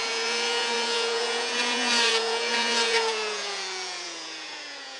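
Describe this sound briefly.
Electric hand planer running and shaving a wooden board, a steady motor whine over the rasp of the blades cutting wood.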